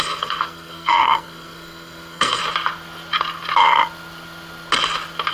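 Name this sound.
parrot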